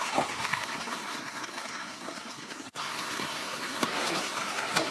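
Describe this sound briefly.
Water running steadily along a stone channel, with splashing as vegetables are washed by hand in a pot of water.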